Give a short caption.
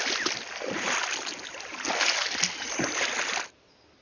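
Feet wading through a knee-deep river, water sloshing and splashing with each step.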